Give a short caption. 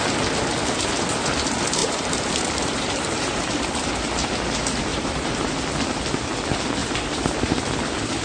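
Steady rain falling on the paving and hard surfaces of a narrow alley, with scattered sharp drips and ticks.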